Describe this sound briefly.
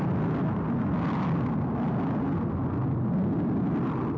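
Aircraft engine noise from an air force flying display, loud and steady.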